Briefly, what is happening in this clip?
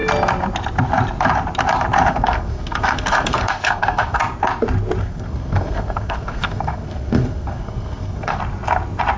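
Allen (hex) key working a screw loose in a hoverboard's metal frame, with small metal parts handled.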